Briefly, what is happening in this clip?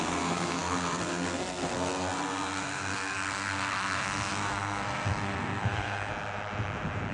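Four Zenoah 22cc two-stroke petrol engines of a large-scale radio-controlled Handley Page HP42 model running steadily through the take-off run and into flight.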